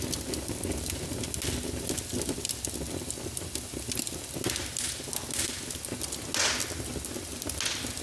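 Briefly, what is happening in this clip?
Wood fire crackling.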